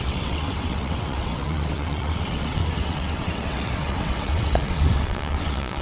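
Outdoor city ambience at night: a steady low rumble of distant road traffic, with a thin steady high-pitched tone above it.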